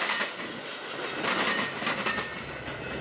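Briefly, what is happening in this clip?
Metra commuter train of stainless bilevel coaches passing close by, its wheels clacking over the rail joints in repeated clicks.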